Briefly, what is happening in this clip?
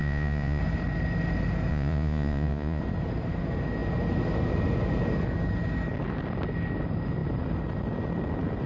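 Helicopter in flight heard from inside the cabin: a loud, steady drone with a thin high whine over it.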